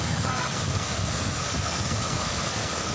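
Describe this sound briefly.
Floodwater rushing through the open gates of a dam spillway, a loud, steady roar of churning whitewater, with wind on the microphone.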